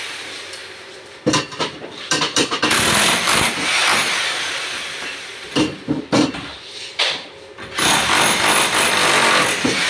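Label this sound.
chipping gun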